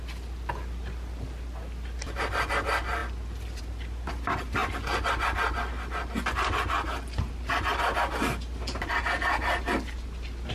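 Chef's knife sawing back and forth through a seaweed-wrapped gimbap roll on a wooden cutting board: about four short bursts of crisp rasping as the dried laver sheet is cut, one per slice, with a sharp knock of the blade on the board about 4.2 seconds in.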